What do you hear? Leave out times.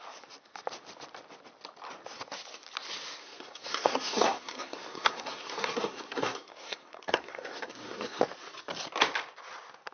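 Boxed window blinds being unpacked: heavy scissors snipping through plastic packing straps, with cardboard scraping and plastic wrap crinkling in irregular bursts of clicks and rustles.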